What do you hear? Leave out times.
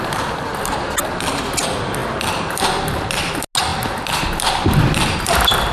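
Scattered light clicks of a table tennis ball being bounced and handled between points, over a faint steady hall hum.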